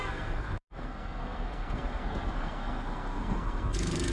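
Street traffic noise: a steady rumble and hiss of vehicles, with a brief dropout under a second in, growing louder about four seconds in, where a vehicle engine is heard close by.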